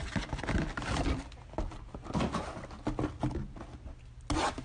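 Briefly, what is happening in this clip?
Plastic wrapping and cardboard of a Topps Finest trading card box being torn open and handled, with scattered crackles and clicks.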